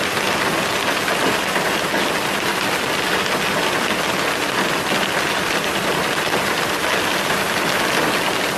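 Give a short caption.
Steady rain falling, an even hiss with a few louder drops here and there, used as the cover sound of a subliminal track.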